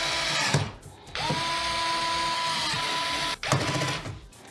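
Fanttik S1 Apex electric precision screwdriver's small motor whirring at high speed as it drives laptop case screws. One run stops about a second in, and a second run of about two seconds starts with a short rise in pitch and cuts off. A few small clicks follow near the end.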